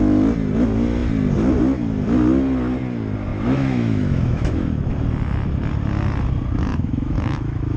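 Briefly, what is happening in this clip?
Dirt bike engine being ridden off-road.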